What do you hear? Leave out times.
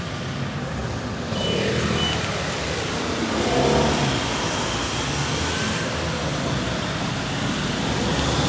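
Busy city street traffic: several vehicles passing one after another over a steady rumble of engines and tyres.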